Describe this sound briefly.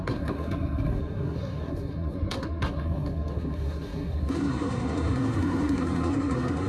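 RCA VCR rewinding a videotape. A few mechanism clicks come first.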